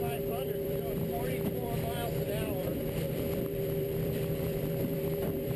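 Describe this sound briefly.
Evinrude E-Tec 135 high-output two-stroke outboard running at steady revs with the boat under way, heard from inside the enclosed cabin over the rush of the hull through the water.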